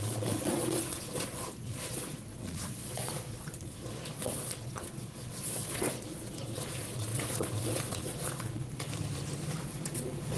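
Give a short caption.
A metal wire whisk stirring grated carrot and cabbage through a thick creamy dressing in a plastic bowl, with scattered clicks and knocks of the whisk against the bowl.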